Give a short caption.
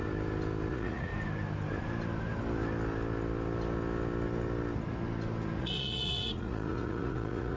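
Motorcycle engine running under way, its steady note breaking off and resuming several times.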